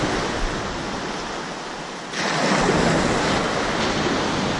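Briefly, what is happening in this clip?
Shallow ocean surf washing and breaking close by, swelling and easing.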